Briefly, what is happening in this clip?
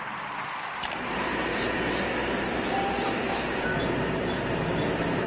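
Laser hair-removal machine running during a treatment.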